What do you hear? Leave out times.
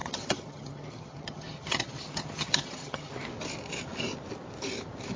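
Fillet knife cutting and scraping through a kelp greenling on a plastic cooler lid: irregular sharp clicks and short scrapes as the blade works along the fish.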